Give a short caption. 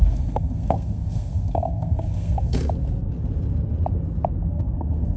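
Low, steady rumble of a car driving slowly, heard from inside the cabin, with a few faint short chirps now and then.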